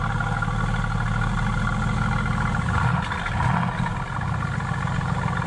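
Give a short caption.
Mercedes-AMG GT S twin-turbo V8 idling just after start-up, heard from behind at the exhaust.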